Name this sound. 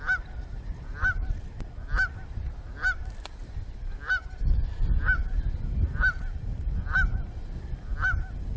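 goose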